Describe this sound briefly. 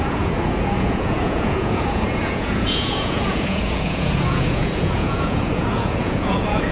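Busy city street ambience: a steady rumble of road traffic with faint chatter from passers-by.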